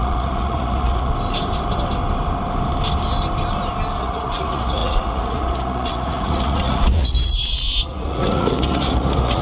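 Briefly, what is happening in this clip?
Police patrol car driving slowly, heard from inside the cabin: a steady run of engine and road noise under a few held tones.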